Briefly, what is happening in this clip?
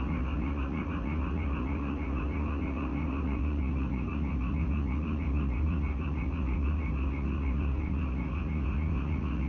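Japanese tree frogs calling in a dense, continuous chorus of rapid, quacking pulses.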